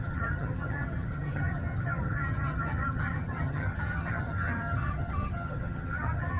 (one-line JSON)
{"title": "No., Guānhǎi Boulevard, New Taipei City - Selling snacks", "date": "2012-07-01 17:03:00", "latitude": "25.16", "longitude": "121.43", "altitude": "6", "timezone": "Asia/Taipei"}